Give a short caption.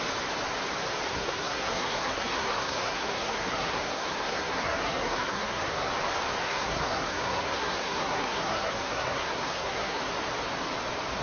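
Heavy rain falling in a steady, unbroken hiss.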